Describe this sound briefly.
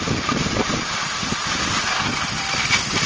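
Skis hissing and scraping over packed snow, mixed with wind on the microphone.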